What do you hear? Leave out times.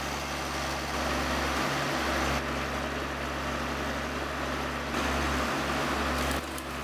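John Deere 1110D forwarder's diesel engine running steadily with a constant low hum, the overall sound changing abruptly a few times.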